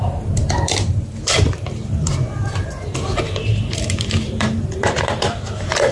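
Parts of a disassembled Micromax Q301 smartphone clicking and snapping as they are handled and pried by hand: a handful of sharp clicks, the loudest about a second in.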